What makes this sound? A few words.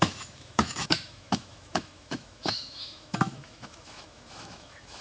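digging tool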